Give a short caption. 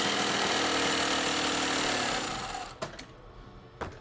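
Singer 107W53 cylinder-arm industrial sewing machine, driven by its table motor, stitching steadily at speed.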